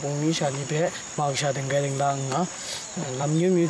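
A boy talking, with a steady high-pitched drone of insects behind his voice.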